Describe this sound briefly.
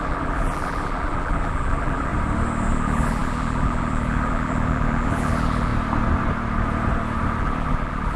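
Toyota Yaris driving along a road, heard from a microphone mounted outside on the rear hatch: a steady rush of tyre and road noise with low rumble.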